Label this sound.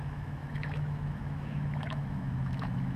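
motor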